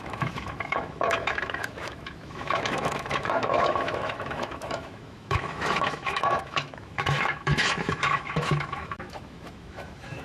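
Repeated clinks and light knocks on a metal rice-cooker inner pot as ingredients and a metal utensil go into it, some hits leaving a short ring. The sounds come in two busy spells with a brief lull about five seconds in.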